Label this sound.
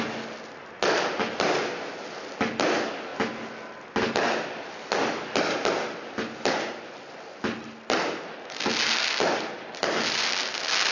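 firework cake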